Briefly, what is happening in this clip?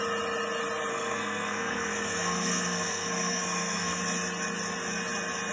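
Trennjaeger Teba 310 metal-cutting band saw running, its motor and blade drive giving a steady hum.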